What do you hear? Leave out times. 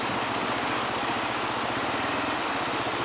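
Motorbike engine running steadily, its pitch unchanged throughout, over a loud even hiss.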